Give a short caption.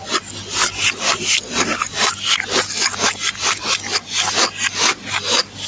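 Fingers mixing and squeezing Schezwan fried rice on a plate.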